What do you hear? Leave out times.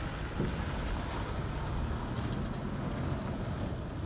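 Diesel engine of a Mack Anthem semi tractor pulling Super B fuel tankers, running under power as the rig drives off.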